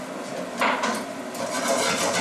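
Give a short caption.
A spoon scraping and knocking against a pan while stirring a dry, crumbly flour-and-margarine roux as it cooks.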